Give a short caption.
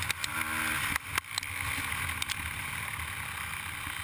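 The rider's own 250-class motocross dirt bike engine heard onboard, revving up and dropping back again and again as the throttle is worked and gears change, with sharp knocks from the bike hitting bumps.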